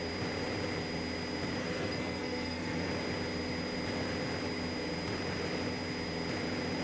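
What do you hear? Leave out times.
Cessna 172's piston engine and propeller running steadily in the climb, heard inside the cabin as an even drone. A thin, steady high-pitched whine runs over it.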